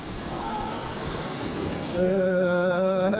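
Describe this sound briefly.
Whitewater rushing around an open canoe as it runs a weir's rapids, with wind buffeting the microphone.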